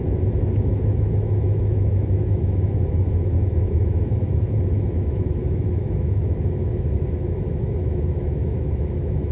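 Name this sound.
car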